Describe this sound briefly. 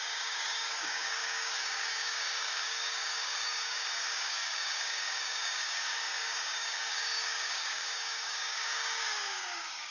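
Laminate trimmer with a straight bit running at high speed, routing the waste out of a hinge mortise in a wooden workpiece.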